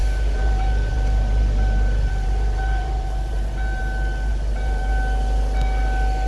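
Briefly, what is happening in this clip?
A 2007 Kia Sportage engine idling in Park, heard from inside the cabin as a steady low rumble. A thin, high whine comes and goes over it.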